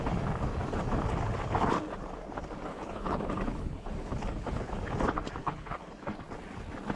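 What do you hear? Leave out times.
Wind buffeting the microphone over the rattle and crunch of a Polygon Siskiu T8 full-suspension mountain bike's tyres running fast down a rocky, loose dirt trail, with frequent small knocks as it rolls over rocks.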